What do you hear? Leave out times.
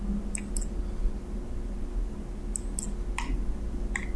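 Computer mouse button clicking: about fourteen short, sharp clicks, mostly in close pairs and irregularly spaced, over a faint steady hum.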